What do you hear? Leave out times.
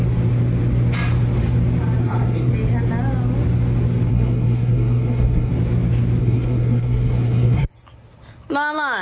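A loud, steady low mechanical hum with a stack of even overtones, unchanging in pitch throughout.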